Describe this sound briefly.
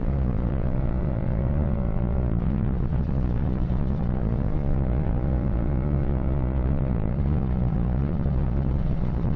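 Sport motorcycle engines running on the road over wind rushing on the microphone.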